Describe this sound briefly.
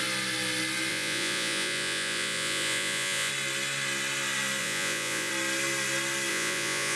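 Pickup truck engine at full throttle pulling a sled.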